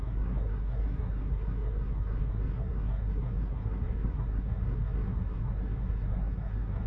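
Steady low drone of an Oshkosh Striker 4x4 crash-rescue truck's diesel engine idling, heard from inside the cab.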